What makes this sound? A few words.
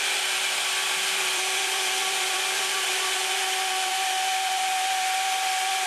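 CNC spindle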